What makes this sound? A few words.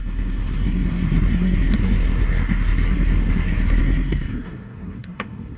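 motorcycle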